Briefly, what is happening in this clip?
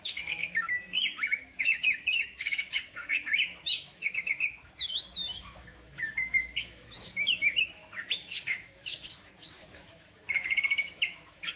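Chestnut-capped thrush singing a long, fast, varied run of chirps, whistles and harsher notes, phrase after phrase with only short pauses.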